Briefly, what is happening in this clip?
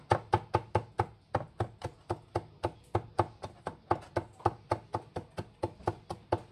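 Kitchen knife mincing garlic and ginger on a cutting board.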